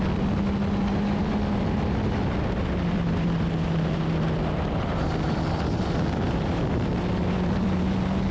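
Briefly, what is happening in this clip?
Open-wheel race car's engine running hard on track, heard from the cockpit under heavy wind rush on the microphone.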